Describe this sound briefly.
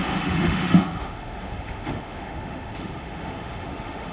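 Green steam tank locomotive running light at low speed.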